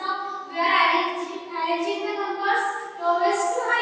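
A woman's voice speaking continuously, explaining a lesson.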